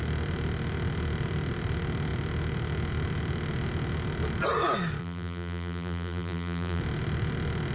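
Steady low rumble heard inside a stopped car's cabin: the idling engine and a freight train rolling through the crossing. About halfway through, a brief vocal sound falls quickly in pitch, like a grunt.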